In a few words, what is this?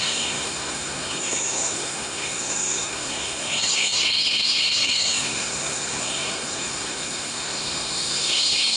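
songbird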